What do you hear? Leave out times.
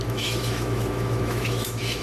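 Sticker sheets handled.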